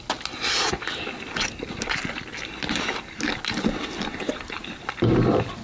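Close-miked chewing and crunching of crispy fried food, with small clicks and crackles throughout and a louder thump a little before the end.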